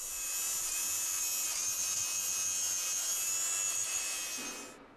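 Handheld power grinder running with a steady high-pitched whine, then spinning down near the end, followed by a sharp knock.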